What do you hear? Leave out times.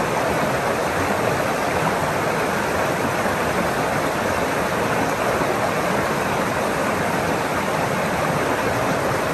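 Small rocky woodland creek running over stones: a steady rush of flowing water.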